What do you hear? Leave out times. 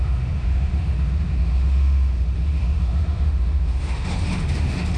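A car engine running with a low rumble.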